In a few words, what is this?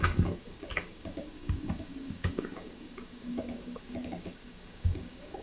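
mouse clicks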